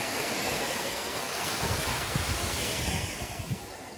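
Small waves washing in over sand in shallow water, swelling and then fading, with wind rumbling on the microphone.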